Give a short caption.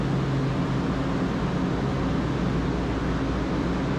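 Steady road noise from riding a bicycle on wet streets in the rain, with traffic around: a continuous hiss over a low rumble and a faint hum.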